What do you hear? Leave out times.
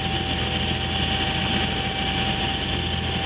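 A tour boat under way: its engine runs steadily with a low drone and a thin steady whine, while water rushes and hisses past the hull.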